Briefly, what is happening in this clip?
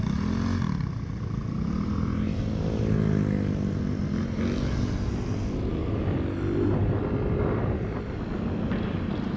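Motorcycle engine running on the move, its pitch rising and falling with the throttle over a steady rushing noise.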